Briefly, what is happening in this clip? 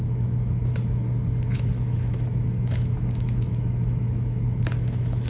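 Gloved fingers pressing and rubbing stencil transfer paper down onto a sneaker's leather toe box: faint scattered crinkles and small taps over a steady low hum.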